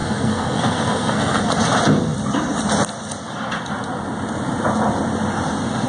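Wind buffeting the microphone above a rough, breaking sea: a steady rushing rumble that drops suddenly about two and a half seconds in.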